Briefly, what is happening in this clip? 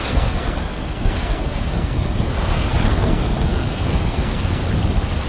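Wind buffeting the microphone in loud, gusting rumbles, with the wash of water underneath.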